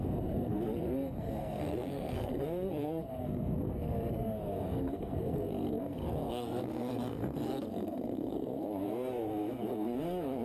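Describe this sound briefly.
Motocross bike engine heard close from a camera on the bike, revving up and falling back over and over as the rider accelerates and shifts along the track.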